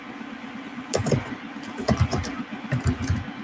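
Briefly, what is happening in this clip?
Typing on a computer keyboard: short runs of keystroke clicks with pauses between them, as a few words are typed.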